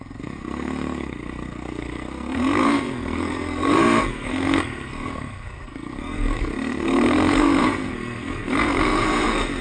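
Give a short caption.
Dirt bike engine heard through a helmet-mounted camera.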